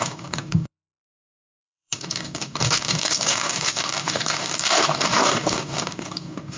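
Foil wrappers of Panini Mosaic basketball card packs crinkling and tearing as the packs are ripped open by hand, with a few louder rips about five seconds in. The sound cuts out completely for about a second near the start.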